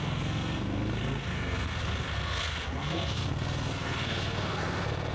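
Off-road 4x4 vehicle's engine running under load, revving up twice so its pitch rises and falls.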